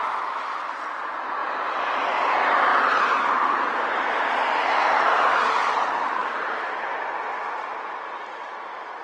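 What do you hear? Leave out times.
Road traffic passing on a wet road: several cars go by one after another, each a swell of tyre hiss that rises and fades away.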